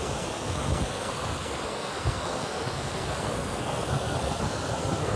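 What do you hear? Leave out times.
Muddy rainwater runoff rushing fast down a gully over rocks, a steady rushing roar of floodwater pouring off a waterlogged field.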